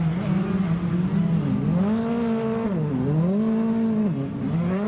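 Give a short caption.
Rally cars' engines driven hard, the pitch rising and falling again and again as they rev through gear changes, with some tyre squeal on the wet tarmac.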